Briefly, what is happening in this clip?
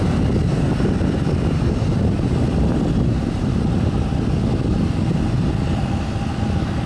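Twin-engine turboprop aircraft taking off and climbing away: a steady engine and propeller drone with a faint held whine.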